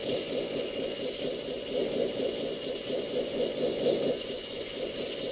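Small electric hydraulic pump of an RC hook-lift truck running steadily: a constant high whine over a fast, even low pulsing.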